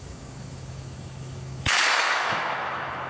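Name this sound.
gunshot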